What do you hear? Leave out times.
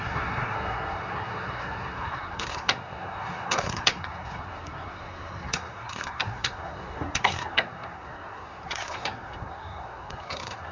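Hand ratchet wrench clicking in short, irregular runs as bolts are run in on a truck frame's cross-member.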